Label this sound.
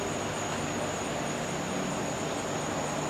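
insects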